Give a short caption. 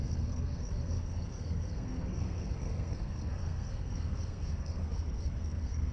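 Insects chirping in a fast, even pulsing rhythm over a steady low rumble.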